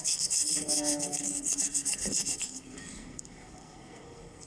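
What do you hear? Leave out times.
Toothbrush bristles scrubbing a rusty, mud-caked revolver under water in a vinegar and baking-soda solution.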